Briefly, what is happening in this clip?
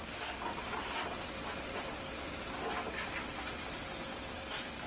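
Bulleid West Country class steam locomotive 34027 Taw Valley hissing steam steadily.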